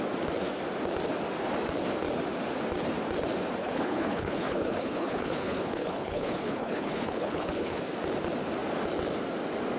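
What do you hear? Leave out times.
Aerial fireworks in a professional display.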